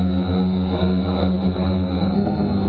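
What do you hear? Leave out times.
DJI F550 hexacopter's brushless motors and propellers running in flight, a loud steady drone heard close up from a camera on the frame.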